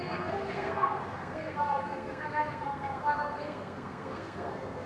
Cannaregio, Venice, Włochy - From window House del Pozzo hostel
Soundscape from hostel window. Lazy sunday, ringing bells, talking, succussion of water from channel and other sound.
Venezia, Italy, 11 December 2016, ~12:00